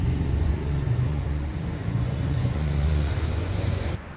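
A motor vehicle's engine running close by, a steady low rumble that cuts off abruptly near the end.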